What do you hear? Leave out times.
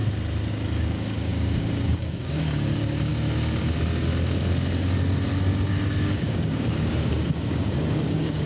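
Motorcycle engine running as the bike is ridden along a winding road.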